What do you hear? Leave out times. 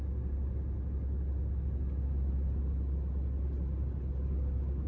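Steady low drone of a semi-truck's diesel engine and road noise at highway speed, heard inside the cab.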